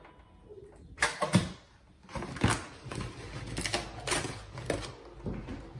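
Thin foam packing sheet and its sticky tape being peeled off an air fryer's plastic lid. It crinkles and rustles in a run of short bursts that start about one and a half seconds in.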